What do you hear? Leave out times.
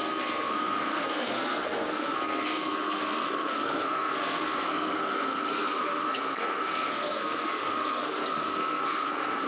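Poultry processing line machinery running: a steady mechanical whine with constant clicking and rattling.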